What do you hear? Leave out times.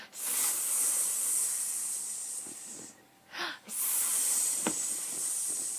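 A person hissing 'sssss' in imitation of a snake.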